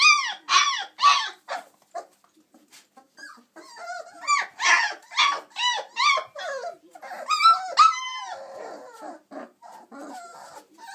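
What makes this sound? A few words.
puppy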